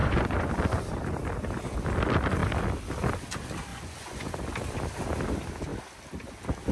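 Water rushing and splashing along a sailing trimaran's hull and float as it drives through choppy waves, with wind buffeting the microphone. The rush surges and eases with the waves and drops off briefly near the end.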